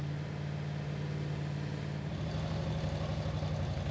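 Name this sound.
car engine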